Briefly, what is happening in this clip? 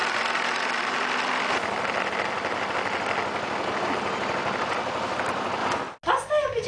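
Steady rush of wind and riding noise from a moving motorcycle, heard through a camera mounted on the bike.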